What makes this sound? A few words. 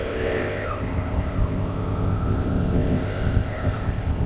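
motorcycle engine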